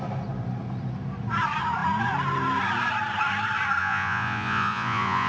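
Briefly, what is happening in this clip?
Nissan Silvia engines revving up and down over and over, with long, wavering tyre squeals as the cars slide hard through a cone course.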